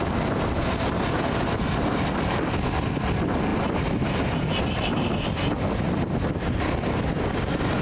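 Kasinski Comet GTR 650 V-twin engine running at a steady cruising speed, under heavy wind rush over the helmet-mounted microphone. The sound is a loud, even noise with no changes.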